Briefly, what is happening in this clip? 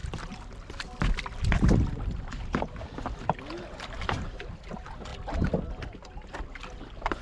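A wooden boat bumps against a rocky stone bank while people step off it onto loose rocks. Irregular clicks and knocks of feet and stones are heard.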